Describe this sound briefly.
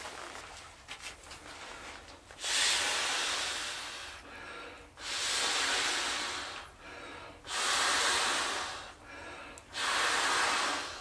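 A person blowing up an inflatable Trekology sleeping pad by mouth.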